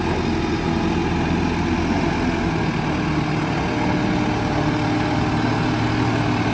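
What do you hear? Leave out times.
New Holland TD5.90 tractor's diesel engine running steadily as it tows a trolley at low speed, with a wavering whine above the engine note.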